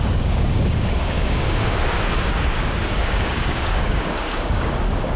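Strong wind buffeting the microphone over small surf breaking and washing up a sandy beach. The low wind rumble eases briefly about four seconds in.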